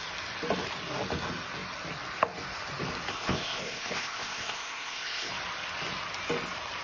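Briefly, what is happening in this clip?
Strips of raw chicken breast sizzling in a little lard in a frying pan while a spatula stirs them, with irregular scrapes and knocks against the pan.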